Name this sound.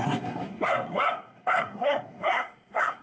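dog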